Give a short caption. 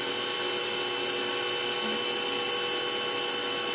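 2006 Hurco VM1 vertical machining center running, with a steady whine made of several high tones.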